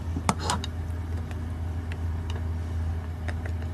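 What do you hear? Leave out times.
Hard plastic clicks and taps from a cat food-puzzle toy as its cups are pressed and nudged.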